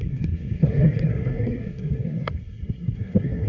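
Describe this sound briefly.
Muffled water sloshing and gurgling around an underwater action camera.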